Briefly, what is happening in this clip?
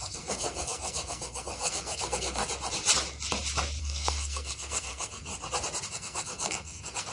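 Crayon rubbing back and forth over paper as a large area is coloured in: a faint, steady, scratchy rasp.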